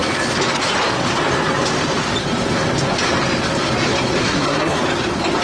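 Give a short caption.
Electric interurban railcar of the Hershey Electric Railway running along the track: a steady rumble of wheels on rail with occasional clicks.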